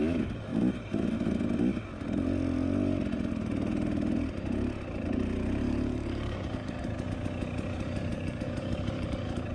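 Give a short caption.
Husqvarna dirt bike engine running under constantly changing throttle, its pitch rising and falling as the rider accelerates and backs off along the trail.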